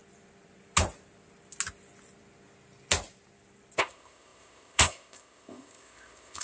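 Heavy knife chopping through catla fish on a wooden log block: about seven sharp knocks spaced roughly a second apart, the first the loudest.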